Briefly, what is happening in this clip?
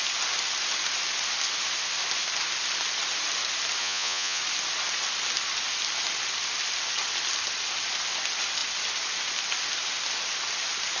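Steady rain falling, an even hiss sprinkled with sharp ticks of individual drops.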